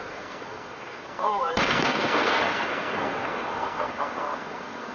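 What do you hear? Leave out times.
Aerial fireworks shells bursting.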